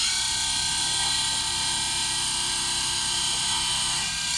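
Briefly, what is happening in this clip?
UTMA P20 CNC profile grinder rough-grinding a steel knife.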